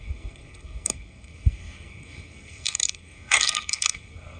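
Steamed clam shells clicking as they are snapped apart by hand, a few separate sharp clicks with a quick cluster about three and a half seconds in.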